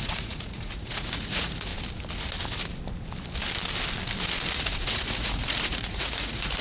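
Dry twigs and dead leaves crackling and rustling as two Jack Russell terriers push and dig through a brush pile, with a brief quieter lull about two and a half seconds in.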